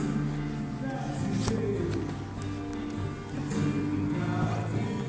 ex casino, Maribor - cafe salon
recorning of a live session with phone to radio aporee
saturday morning, spoken words, leaves of small red notebook
Maribor, Slovenia, 18 April 2015, ~11:00